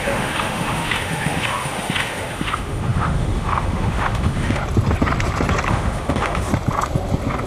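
Hoofbeats of a horse galloping on turf, a run of irregular thuds.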